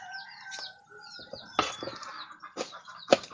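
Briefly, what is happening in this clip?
A kitchen knife chopping eggplant on a plastic cutting board in sharp, irregular knocks.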